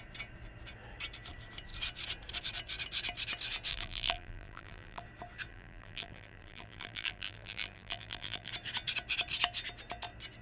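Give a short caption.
Flathead screwdriver scraping and picking broken hub debris out of the bore of an outboard propeller.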